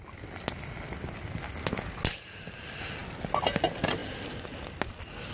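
Wood campfire crackling with a few sharp pops, over a faint sizzle of raclette cheese melting in a pan at the edge of the fire.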